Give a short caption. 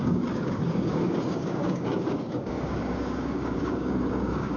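Heavily loaded diesel lorries driving past on the road, engines running with tyre noise.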